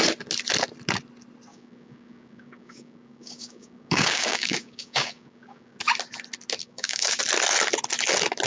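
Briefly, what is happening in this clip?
Trading card packaging being torn open and crinkled by hand, in three spells of tearing and rustling.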